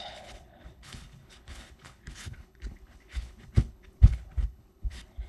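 Hands working soft dumpling dough into a ball on a floured chopping board: soft rubbing and small taps, then a run of dull thumps in the second half as the dough is pressed and patted down.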